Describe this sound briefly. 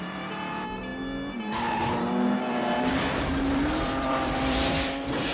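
Car chase sound: car engines revving hard at high speed.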